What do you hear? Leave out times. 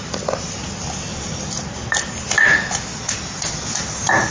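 Pestle pounding raw onion pieces in a granite stone mortar, crushing them coarsely for an onion-chilli paste. Sharp, irregular knocks with a short ring.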